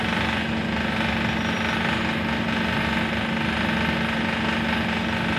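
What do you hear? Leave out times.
Scania articulated city bus heard from inside its cabin while under way: a steady engine drone with one held tone, over constant road noise.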